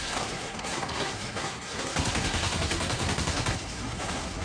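Battle gunfire: a dense din of shots, then a long burst of rapid automatic machine-gun fire from about two seconds in until nearly four seconds in.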